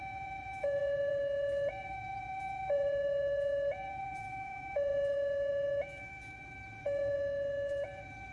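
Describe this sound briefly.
Railway level-crossing warning siren sounding from horn loudspeakers on the crossing signal.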